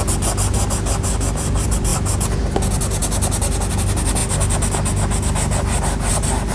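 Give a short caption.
Derwent Blender pencil, a colourless wax pencil, rubbing over layered coloured-pencil marks on paper in rapid back-and-forth strokes, blending the colours together.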